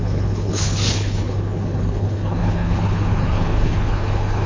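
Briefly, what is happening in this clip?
Metro train pulling into the platform.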